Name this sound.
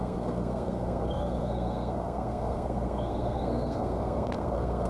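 road traffic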